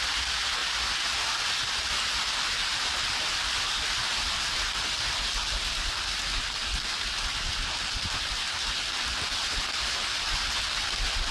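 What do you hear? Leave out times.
Steady rain falling on forest foliage: an even hiss of drops.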